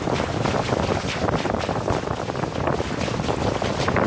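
Wind buffeting the microphone over water rushing and splashing against the hulls of a Hobie Getaway catamaran under sail, with many small splashes and slaps.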